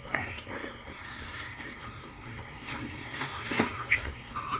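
Cricket trilling steadily, a high rapidly pulsing note, with a few faint clinks from kitchenware in between.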